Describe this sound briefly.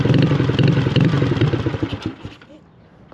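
Dnepr K-650 flat-twin motorcycle engine being kick-started cold after a long lay-up. Two kicks fire briefly.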